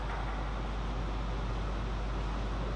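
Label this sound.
table tennis ball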